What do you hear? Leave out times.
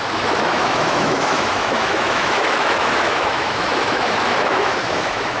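Small lake waves washing onto a sandy beach.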